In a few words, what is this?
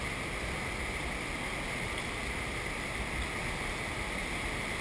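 river water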